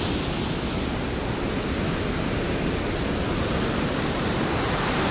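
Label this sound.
ocean waves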